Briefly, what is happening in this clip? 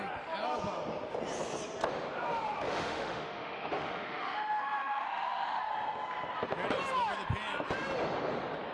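Voices calling out and talking indistinctly around a wrestling ring.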